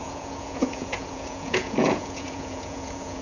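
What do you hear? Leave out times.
Irregular clicks, taps and scrabbling of a kitten playing inside a plastic laundry basket: claws skittering on the plastic and a small toy ball knocked against the basket, in uneven clusters, over a faint steady hum.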